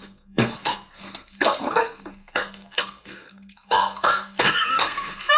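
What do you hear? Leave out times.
A man coughing and gagging into a plastic bag after tasting a foul-smelling snack.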